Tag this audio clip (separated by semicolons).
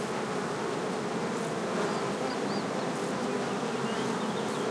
beekeeping; bee-yard; britany; buzz; buzzing; insect; nature